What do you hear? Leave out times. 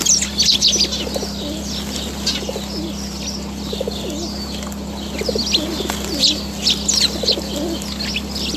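A flock of sparrows chirping in short, sharp, scattered notes, with the wingbeats and occasional low coos of a feral pigeon flapping at a bird feeder, over a steady low background hum.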